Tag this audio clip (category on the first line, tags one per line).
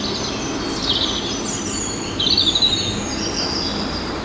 Soundscapes > Nature
phenological-recording
weather-data
field-recording
raspberry-pi
natural-soundscape
data-to-sound
alice-holt-forest